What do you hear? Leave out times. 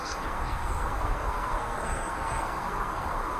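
A small songbird singing.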